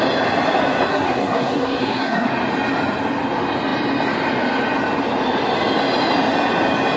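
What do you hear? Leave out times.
A train rolling past on the track: the steady, continuous rumble of rail cars going by, with faint high squealing tones from the wheels.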